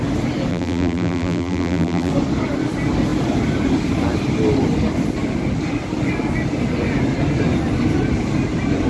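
Outdoor city ambience: a steady low rumble with faint, indistinct voices in the background.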